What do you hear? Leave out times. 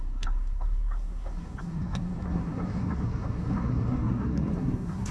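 Scania truck's diesel engine heard from inside the cab, pulling away and running up and down through the gears.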